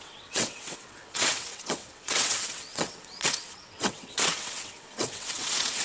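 Long-handled hoe chopping into grass and soil as weeds are cleared by hand: a sharp chop about once a second, some strokes much louder than others.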